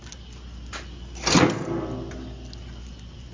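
A metallic clank from handling the diesel pump nozzle at the fuel island, with a few lighter clicks before it. The clank rings on for about a second, over a low steady hum.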